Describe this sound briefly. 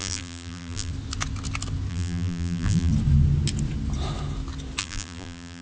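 Small clicks and scrapes of a small Phillips screwdriver working tiny screws out of a cassette transport's metal plate.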